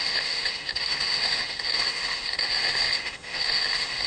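Swashplate servos of a flybarless 450-size RC helicopter buzzing with a steady high whine and quick irregular ticks as the gyro drives corrective swash movement while the heli is tilted by hand.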